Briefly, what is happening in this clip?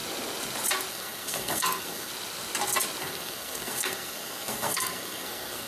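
Box fan turning slowly on reduced voltage from a variable autotransformer, its blades grazing a foil-covered paper tag contact.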